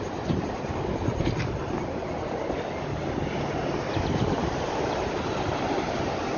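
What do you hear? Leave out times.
Sea breeze blowing across the phone's microphone: a steady low rushing noise.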